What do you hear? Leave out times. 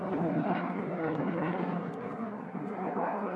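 Eurofighter Typhoon's twin jet engines, a loud, fairly steady roar of the fighter flying its display, heard over the crowd.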